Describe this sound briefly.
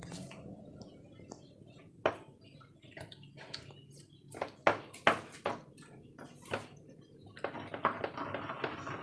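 Stone pestle working wet pineapple sambal in a granite mortar.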